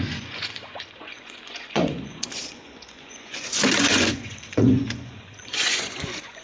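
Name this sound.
canoe paddle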